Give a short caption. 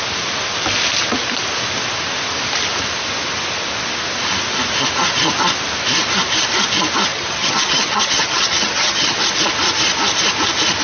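Folding hand pruning saw cutting through a log with quick, even back-and-forth strokes.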